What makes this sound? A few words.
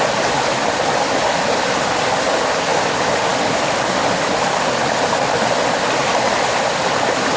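stream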